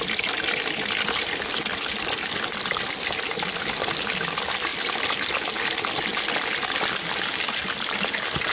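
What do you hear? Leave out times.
A soft hiss of oil heating in a wok.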